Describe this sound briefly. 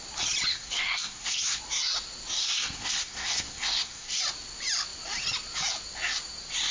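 Steady high-pitched drone of rainforest insects.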